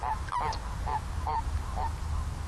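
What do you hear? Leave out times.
A chorus of common toads calling.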